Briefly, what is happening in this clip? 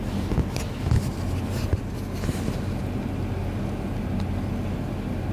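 A steady low electrical or machine hum.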